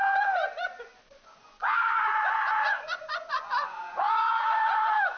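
Three high-pitched screams, each held steady for about a second, with laughter between them.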